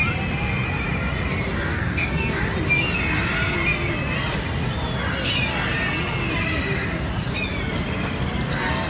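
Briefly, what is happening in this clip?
Birds chirping and calling with many short rising and falling notes, crows cawing among them, over a steady low rumble.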